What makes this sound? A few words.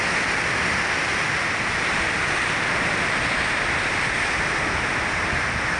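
ocean surf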